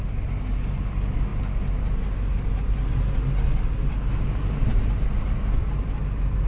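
Cab noise of an Ashok Leyland 1214 truck driving on the highway: the diesel engine's steady low drone under even road noise.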